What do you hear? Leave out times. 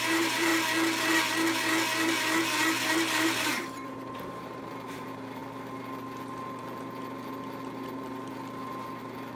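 Drill press motor running steadily while a large hole saw cuts into quarter-inch steel plate.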